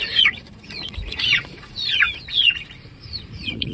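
Several chickens giving short, high peeping calls that slide downward in pitch, a couple a second, as the flock gathers at the coop to roost for the night.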